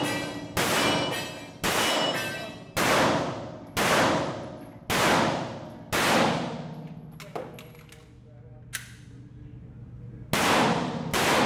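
Nine pistol shots, about one a second, each with a long echoing tail off the range's concrete walls. After the seventh there is a gap of about four seconds with two small sharp clicks, a magazine change, and then two more shots.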